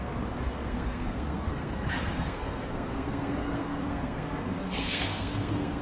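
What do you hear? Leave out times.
City traffic ambience: a steady low rumble of road traffic.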